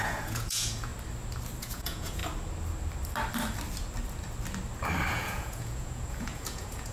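Threaded iron pipe fittings being screwed together by hand, a short close nipple turned into a tee. The threads scrape briefly twice, and there are a couple of sharp metal clicks, the first about half a second in.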